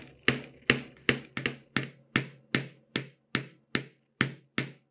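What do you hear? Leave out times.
Hammer striking a diamond stitching chisel (pricking iron) through the layered leather of a knife sheath to punch stitch holes. A few light taps.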